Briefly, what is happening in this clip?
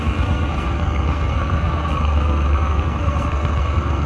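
Boat outboard motor running steadily, the boat under way.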